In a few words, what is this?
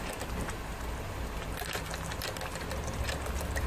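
water bottle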